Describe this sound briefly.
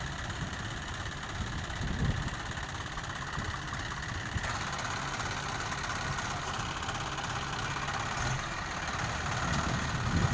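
John Deere 5045D tractor's three-cylinder diesel engine running steadily.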